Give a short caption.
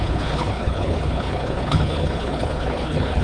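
A crane lorry's diesel engine running steadily at a low rumble while its mounted crane holds a load.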